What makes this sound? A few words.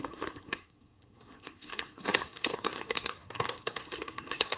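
snack wrapper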